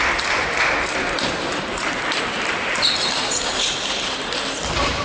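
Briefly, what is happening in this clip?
Table tennis ball clicking off rackets and table in a rally, amid the steady background din of a large hall with other tables in play.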